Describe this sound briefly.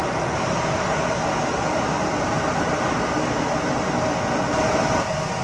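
Distant electric trains on a main line: a 281 series Haruka limited express running by.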